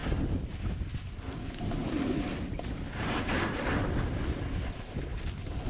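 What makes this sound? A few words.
wind and snow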